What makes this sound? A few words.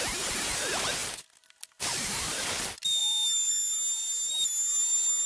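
power tool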